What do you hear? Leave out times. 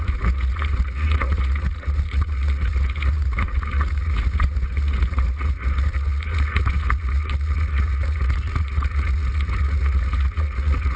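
Wind buffeting the microphone as a mountain bike descends a rough stony track, a steady heavy rumble, with constant rattling and small knocks from the bike and tyres over the rocks.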